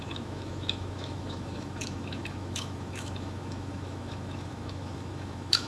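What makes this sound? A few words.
chewing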